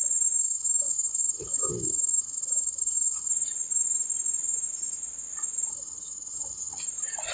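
Chorus of insects, crickets or cicadas, giving a steady high-pitched drone.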